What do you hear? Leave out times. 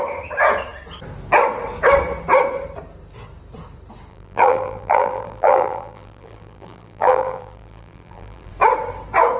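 Young Labrador retriever barking in repeated bursts of sharp barks, with a few high whines, at a closed gate: separation distress at being left behind by his companion.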